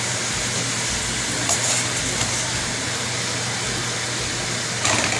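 Bitter melon and sardines frying in a wok: a steady sizzling hiss over a low hum, with a few short scrapes and clatters as the food is stirred and tossed, the clearest about five seconds in.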